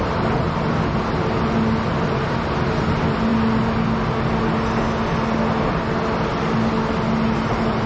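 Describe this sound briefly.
Kintetsu 20000 series 'Raku' train moving along an underground station platform.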